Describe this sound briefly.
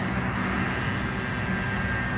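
Truck driving past on a road.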